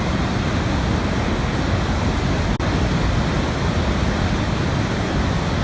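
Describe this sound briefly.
Large waterfall pouring over a rock lip into a gorge: a steady, dense rush of water.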